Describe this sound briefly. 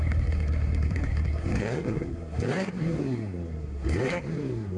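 The 6.2-litre V8 of a 2023 Chevrolet C8 Corvette Z51 idling through its exhaust.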